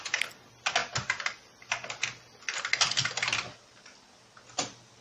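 Keys of an Amiga 1200's built-in keyboard clicking as a shell command is typed, in quick runs of keystrokes with short pauses. About five seconds in there is a single harder keystroke, the Return key entering the command.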